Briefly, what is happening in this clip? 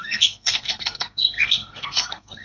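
Pair of budgerigars chattering: a fast, continuous run of short chirps and warbles.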